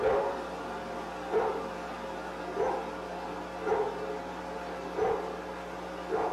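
Dog barking repeatedly, single barks spaced about a second apart, over a steady hum.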